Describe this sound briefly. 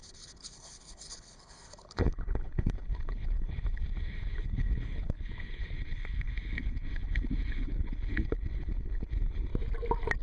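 Water sloshing and gurgling against a waterproof camera held at the surface beside a kayak.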